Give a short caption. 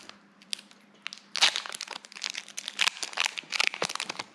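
Foil wrapper of a Pokémon booster pack being crinkled and torn open.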